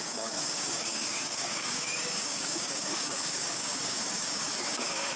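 Steady high-pitched drone of forest insects, with a few faint short chirps about half a second in and a single sharp click near the end.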